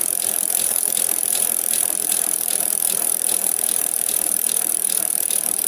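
Bicycle freewheel hub ticking rapidly and evenly as a wheel spins without pedalling, over a steady high hiss.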